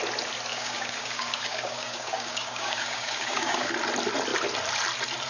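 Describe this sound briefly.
Crane Athens tank toilet flushing.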